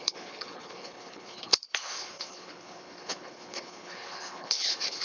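A single shot from an FX Streamline pre-charged air rifle: one sharp crack a little under two seconds in. A fainter click comes early, and a few quieter clicks follow near the end.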